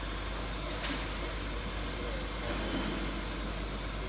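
Steady hum and noise of workshop machinery running, with a strong low hum underneath and one faint click about half a second in.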